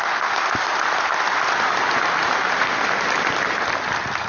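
Crowd applauding: many hands clapping at once, easing off slightly near the end.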